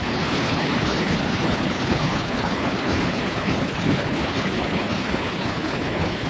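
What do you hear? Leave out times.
Steady noise of wind and breaking surf on a sandy beach, with wind rushing over the microphone, swelling a little now and then.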